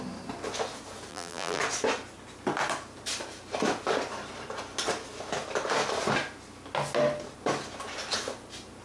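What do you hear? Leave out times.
Cardboard packaging of a DJI Mavic Mini Fly More Combo being unpacked by hand. The white box and its inserts rustle, scrape and knock as they are lifted, slid apart and set down on a glass-topped table, in irregular bouts with short pauses.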